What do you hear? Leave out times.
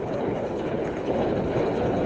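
Wind noise and tyre rumble picked up by a ContourHD action camera's microphone, taped over with plastic film tape to cut the wind, while riding a road bike at speed on asphalt.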